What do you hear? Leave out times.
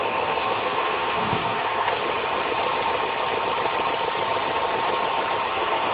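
Car engine idling, heard close to its timing-belt cover, with a steady whining tone over the running. This is the annoying noise that appeared after all the drive belts, the timing belt and the tensioner were replaced.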